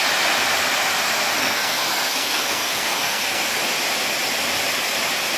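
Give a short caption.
Waterfall pouring into a rocky plunge pool.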